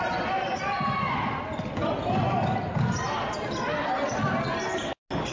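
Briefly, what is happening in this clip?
Basketball game sound in an echoing gymnasium: many voices from players and crowd, with a basketball bouncing on the hardwood floor.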